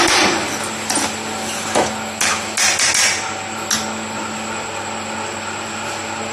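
Metal spatula knocking and scraping against a metal kadhai while stirring a thick dry vegetable mix: a quick cluster of clinks at the start, then single clinks over the next four seconds. After that only a faint steady hum is left.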